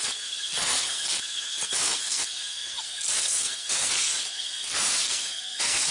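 A 1-inch belt and 5-inch disc bench sander runs with a steady high whine while a thin piece of wood is pressed against the moving sanding belt in short passes. Each pass gives a gritty rasp, about once a second.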